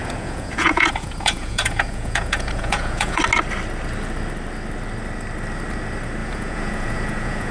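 A scatter of sharp clicks and snaps as the metal tips of test probes fed from a computer power supply touch the terminals of a AAA battery. The loudest burst comes about three and a half seconds in, then only a faint steady background noise.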